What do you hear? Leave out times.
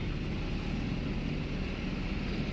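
Steady running noise of a moving van, heard from inside the cabin: a constant low engine hum under road noise.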